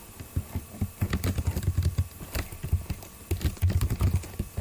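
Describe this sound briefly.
Computer keyboard typing.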